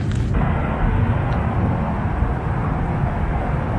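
Steady outdoor city ambience heard from high up: a continuous low rumble and hiss of distant traffic, picked up by a DJI Osmo Pocket's built-in microphone.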